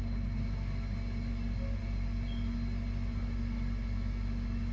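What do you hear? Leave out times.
Airport rail link electric train heard from inside the carriage while running at steady speed: a constant low rumble from wheels on track, with several steady humming tones layered over it.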